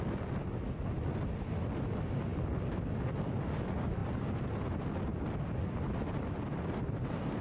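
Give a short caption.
Wind rushing over the microphone of a camera on a motor scooter riding at about 45–50 km/h, a loud, steady buffeting that covers the engine and road noise.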